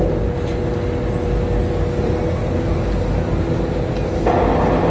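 Fire engines' diesel engines running steadily to drive their pumps, a low rumble with faint steady tones. About four and a half seconds in the sound jumps to a louder, noisier rumble.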